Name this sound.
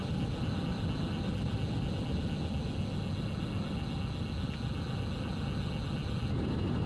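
wind noise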